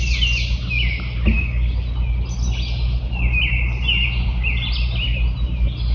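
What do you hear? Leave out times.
Many birds chirping and calling at once in a dense, unbroken chorus of short, overlapping high calls, over a faint steady low hum.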